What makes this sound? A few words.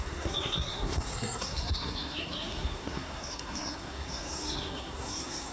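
bird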